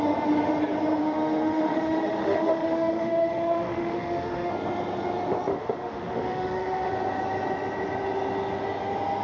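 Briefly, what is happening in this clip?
Inside a ScotRail electric multiple-unit train: the traction motors' whine climbs slowly and steadily in pitch as the train accelerates, over a steady rumble of wheels on track.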